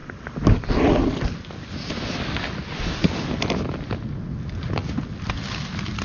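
Strong wind buffeting a tent, a steady rush with the fabric flapping in small irregular clicks. A louder knock and rustle of handled gear about half a second in.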